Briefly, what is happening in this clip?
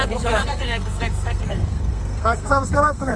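A bus engine idling with a steady low rumble, while men's voices call out over it.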